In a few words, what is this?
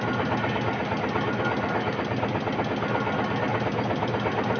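tufting machine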